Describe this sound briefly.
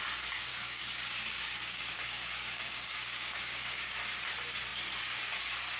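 Food sizzling steadily in hot oil in a frying pan, with a few faint clicks.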